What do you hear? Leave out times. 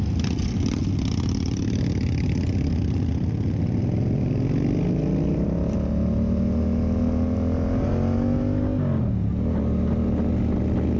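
Yamaha MT-07's parallel-twin engine through an SC Project aftermarket exhaust, heard from the rider's seat on the move.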